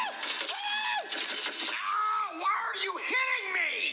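A high-pitched voice yelling in several drawn-out cries, each about half a second long, with a lower voice wavering beneath it.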